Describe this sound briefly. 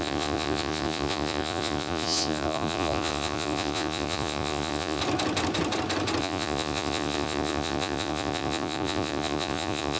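Brother computerized sewing and embroidery machine stitching at a steady, fast pace with rapid, even needle strokes.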